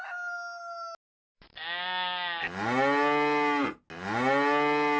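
A cow mooing twice in long, drawn-out moos whose pitch drops at the end of each. A held flute-like note cuts off about half a second in, and a quick run of high chirps sounds near the end.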